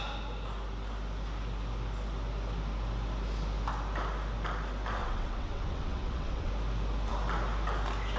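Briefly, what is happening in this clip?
A celluloid table tennis ball ticking off rubber-faced paddles and bouncing on the table during rallies: sharp clicks in short runs, with pauses between points. A steady low hum runs underneath.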